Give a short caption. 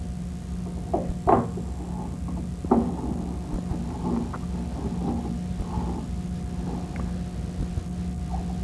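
Handling of the air sampler's metal motor housing and filter holder as it is reassembled.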